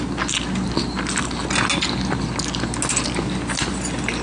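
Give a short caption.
Two people biting into and chewing peeled hard-boiled eggs coated in Schezwan sauce, with many irregular short, wet mouth clicks.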